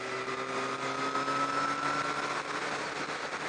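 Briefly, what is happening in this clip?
Kawasaki ZX-12R inline-four engine cruising at about 70 mph and under 4,000 rpm, heard under steady wind and road noise.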